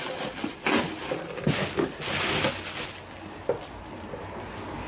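Cardboard box and packing material being handled by hand: rustling, crinkling and a few short knocks as things are moved in and out of the box, with a longer rustle a little after two seconds.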